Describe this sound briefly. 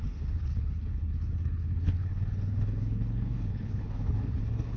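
Honda CRF1100L Africa Twin's parallel-twin engine running under way over a steady low rumble.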